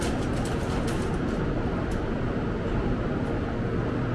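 700 series Shinkansen train standing at the platform with its on-board equipment running: a steady hum and rush, with a few light clicks in the first second.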